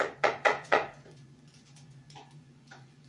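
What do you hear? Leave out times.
A spoon scraping and tapping against a plastic food container of salad.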